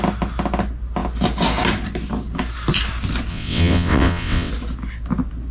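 Hobby knife slitting the tape seals of a cardboard kit box while the box is handled and turned over: scattered scrapes, rustles and clicks, with one louder knock a little over three and a half seconds in.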